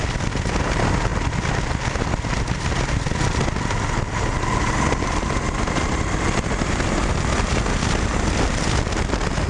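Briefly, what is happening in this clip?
Cruiser motorcycle riding at a steady speed: engine and tyre noise under a constant rush of wind on the microphone.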